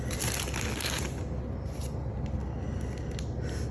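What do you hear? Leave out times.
Steel kitchen scissors snipping through folded paper while the ends of a paper doily are trimmed.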